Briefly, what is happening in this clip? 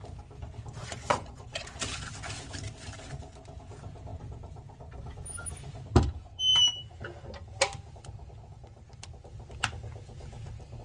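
Wood burning in a boiler firebox, crackling with scattered pops and a few sharp snaps over a steady low rumble.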